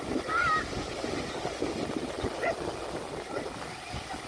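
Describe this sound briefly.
Surf washing onto a sandy beach, with wind buffeting the microphone.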